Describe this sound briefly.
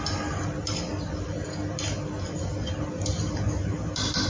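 A spoon clinking and tapping against a non-stick wok as tablespoons of tomato ketchup are scraped into a simmering gravy.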